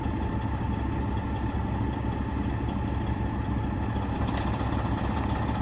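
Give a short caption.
Detroit Diesel Series 60 12.7-litre six-cylinder diesel of a Kenworth T800 dump truck idling steadily.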